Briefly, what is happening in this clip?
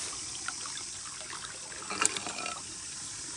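Dry grass rustling under hands.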